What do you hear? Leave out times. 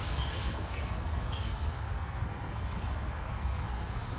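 Outdoor garden ambience: a low rumble of wind on the microphone, with scattered short bird chirps.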